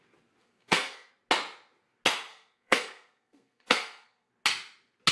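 Repeated sharp knocks on a wooden fireworks mortar rack held together with steel wedges, seven blows about one every 0.6 to 0.8 seconds, each ringing briefly, as the rack is struck to test its strength.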